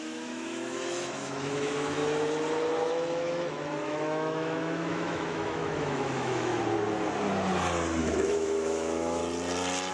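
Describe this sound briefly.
Vintage Ferrari race cars with V12 engines passing at speed on a circuit, one after another, each revving up through the gears and dropping in pitch as it goes by.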